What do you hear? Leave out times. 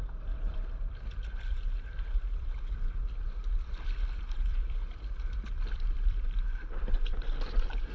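Wind rumbling on the microphone over sea water lapping at a stand-up paddleboard.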